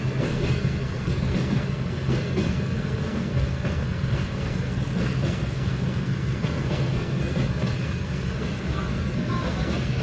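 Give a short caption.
San Martín line commuter train running along the track: a steady low rumble with irregular clicking of the wheels over the rails.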